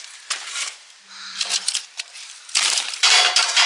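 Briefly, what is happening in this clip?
Split firewood being laid and shifted in a black metal brazier: irregular knocks and clatter of wood on wood and metal, with some rustling.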